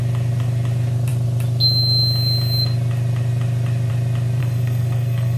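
Enteral feeding pump running its prime cycle: a steady motor hum with a light, rapid ticking. The tubing is kinked, so the pump is not yet priming the line.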